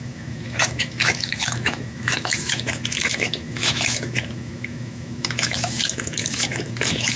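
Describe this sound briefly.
A dog eating egg and boiled rice close to the microphone: irregular wet chewing, biting and mouth clicks.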